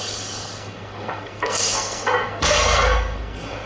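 A loaded barbell is set down onto the gym floor with one heavy thud and a short rattle of its plates, about two and a half seconds in, at the end of a 100 kg deadlift rep. Quick noisy breaths come before it.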